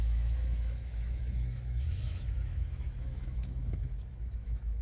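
Steady low rumble of motor vehicle engines running at a roadside.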